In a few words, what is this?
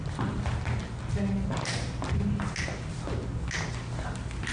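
finger snap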